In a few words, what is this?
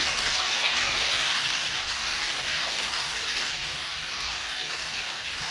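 rain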